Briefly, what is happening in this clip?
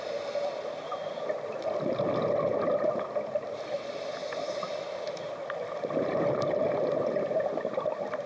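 Scuba diver breathing through a regulator underwater.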